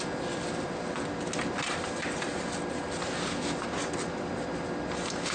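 A small plastic zip bag and paper forms being handled and slid into a paper envelope, rustling and crinkling in short irregular crackles, busiest around one and a half seconds in and again near the end, over a faint steady hum.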